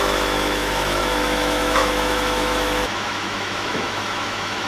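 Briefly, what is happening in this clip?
Espresso machine pulling a shot.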